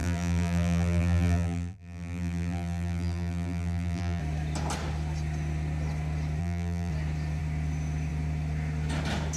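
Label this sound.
engine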